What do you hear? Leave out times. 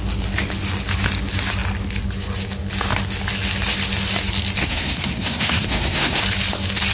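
Plastic bubble wrap crinkling and rustling as it is handled and slit open with a box cutter, with a few sharp clicks and crackles scattered through it.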